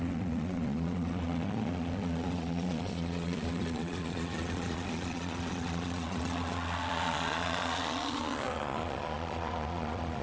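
Vehicle engines running loudly at a drag strip's starting line. About seven seconds in, an engine revs up and drops back, then begins to climb again near the end.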